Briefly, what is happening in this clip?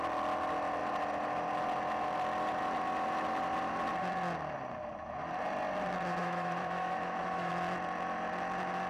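A Formula Vee racing car's air-cooled Volkswagen flat-four engine running hard at high revs, heard from the cockpit on track.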